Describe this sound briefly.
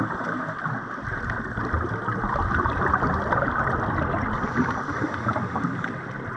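Scuba divers' exhaled bubbles gurgling from their regulators over a continuous rush of water, heard underwater through a camera housing, so it is muffled.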